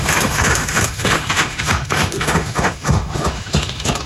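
A horse's hooves beating on sandy dirt as it circles on a lunge line, a quick run of repeated thuds.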